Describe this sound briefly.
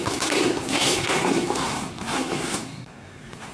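Hands squeezing, stretching and folding a mass of slime mixed with clay and floam beads, giving dense, irregular sticky clicks and crackles.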